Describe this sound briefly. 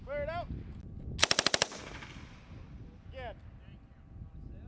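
Belt-fed light machine gun firing in bursts, each a rapid string of shots.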